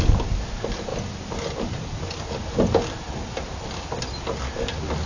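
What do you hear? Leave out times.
Box-end wrench clicking on a steel bolt as it turns the fuel filter mounting bolt loose from the firewall.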